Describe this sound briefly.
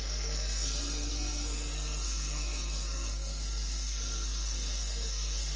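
A steady low electrical hum with hiss, over which the faint whir of the Lego Power Functions electric motors driving the RC truck wavers in pitch now and then.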